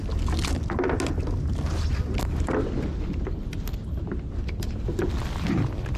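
A herring and its sinker rig are swung in over the railing and knock against the wooden pier deck, the fish flapping on the boards: scattered sharp clicks and knocks over a steady low rumble.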